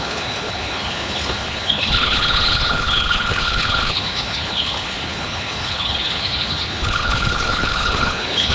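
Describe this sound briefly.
An animal's trill, held at one even pitch and sounding in repeated bursts.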